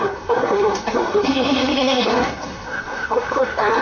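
Goats bleating: a string of short bleats, with one long, wavering bleat about one and a half seconds in.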